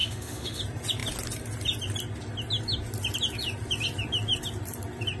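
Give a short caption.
Five-day-old chicks peeping: short high chirps in quick clusters, on and off throughout, over a steady low hum.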